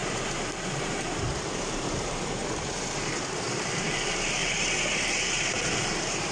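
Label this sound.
rain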